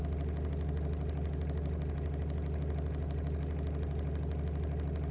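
Vehicle engine idling, a steady low drone.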